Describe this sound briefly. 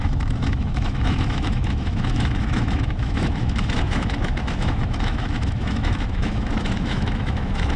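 Wind buffeting the microphone of a camera on a moving bicycle: a steady low rumbling rush with crackle.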